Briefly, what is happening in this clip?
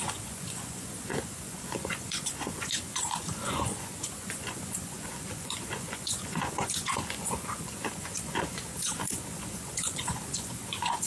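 A person chewing food close to a phone's microphone: faint, irregular wet clicks and small crunches.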